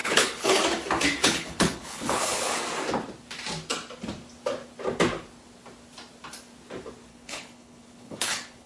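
Kitchen clatter as things are handled and set down on a counter: a run of irregular clicks and knocks, with a longer noisy stretch about one and a half seconds in that lasts a second and a half. A faint steady hum runs underneath.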